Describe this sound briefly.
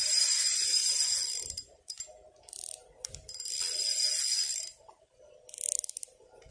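Fishing reel being wound, a ratcheting whirr in two spells.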